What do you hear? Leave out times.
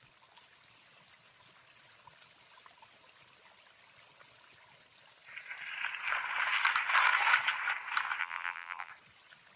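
A giraffe call.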